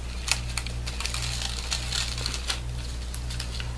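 Small seed beads clicking lightly against paper and card as fingers press them into hot glue, a few scattered soft ticks over a steady low hum.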